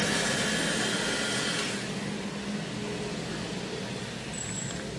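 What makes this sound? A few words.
road traffic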